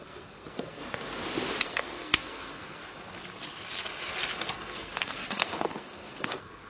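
Footsteps on a hard tiled floor, then a sheet of paper crackling and rustling as it is picked up and handled for a couple of seconds.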